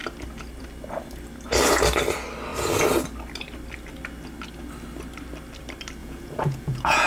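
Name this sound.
noodle slurping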